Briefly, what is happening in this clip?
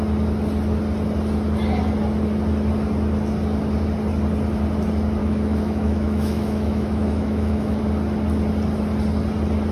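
Steady mechanical hum of apartment-alley ambience: a low drone and a steady pitched tone over an even hiss, with a few faint short ticks.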